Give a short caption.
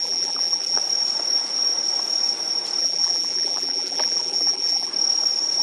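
Night insects, crickets, trilling steadily in one continuous high-pitched tone.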